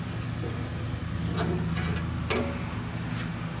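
Steady low machine hum, with a few faint clicks about one and a half, two and a half and three and a half seconds in.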